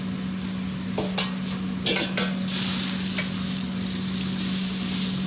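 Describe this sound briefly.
A ladle stirring and scraping in a hot wok.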